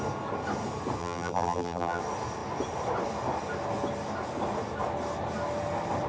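JR Kyushu 305 series electric train running, heard from inside the motor car: a steady noise of wheels on rail. About halfway through, a faint whine sets in and slowly rises in pitch.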